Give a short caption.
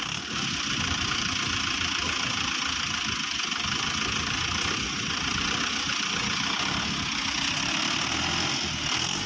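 Mahindra Arjun 555 DI tractor's diesel engine running steadily.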